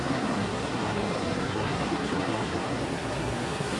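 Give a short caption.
Rushing water of a fast-flowing forest creek, a steady even hiss without breaks.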